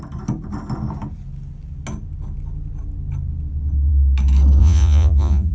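Light metal clicks and scraping as a brass shower valve body is threaded into the wall and worked with a shower valve socket wrench. The clicks come irregularly, with a longer scraping stretch a little after three and a half seconds in, over a low steady hum.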